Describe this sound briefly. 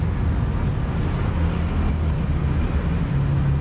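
Steady street traffic noise with a heavy low rumble.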